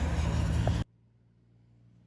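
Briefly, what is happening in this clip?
Heavy diesel tipper trucks running past one after another, each engine a low steady drone.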